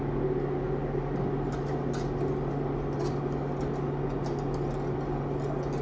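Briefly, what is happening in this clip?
Wire whisk stirring and clinking against a stainless steel saucepan of dry malt extract wort heating toward the boil, in short runs of light clicks and scrapes over a steady low hum.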